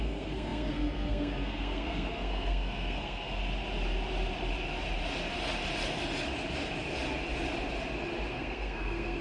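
Electric metro train pulling in alongside the platform and slowing, wheels running on the rails, with a high steady whine from about three seconds in.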